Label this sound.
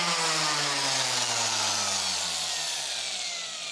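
orbital sander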